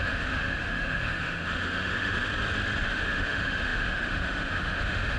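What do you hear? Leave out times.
Quad bike's engine running steadily under way, with wind noise on the microphone.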